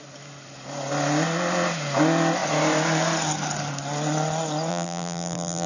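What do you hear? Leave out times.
Rally car engine running hard as the car passes close on a dirt stage, its pitch fairly steady with small dips, over a hiss of tyres scrabbling on the loose surface.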